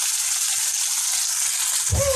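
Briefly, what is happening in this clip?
Minced meat (keema) sizzling in hot oil with fried onions in a metal kadhai: a steady high hiss.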